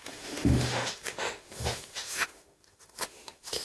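Hands handling trading cards and plastic: a string of short, irregular crinkles and rustles.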